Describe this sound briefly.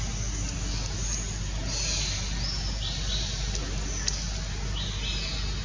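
Several short, high-pitched chirping calls, some falling in pitch.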